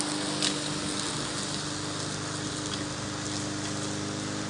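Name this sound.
lawn mower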